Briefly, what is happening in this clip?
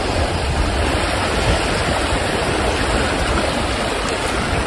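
Small waves washing and lapping onto a sandy beach, a steady surf wash.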